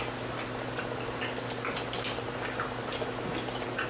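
Close-miked chewing of a mouthful of calzone, with many small, soft wet mouth clicks scattered throughout.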